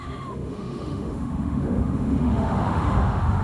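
Goats bleating, two calls in the first second and a half. Then a low rumbling noise builds and becomes the loudest sound, with a thump near the end.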